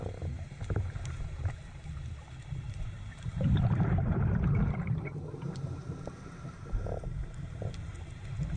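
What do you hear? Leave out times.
Underwater sound heard through a camera housing.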